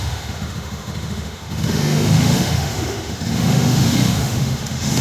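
Motorcycle engine running, growing louder about two seconds in and again near four seconds as the throttle is opened.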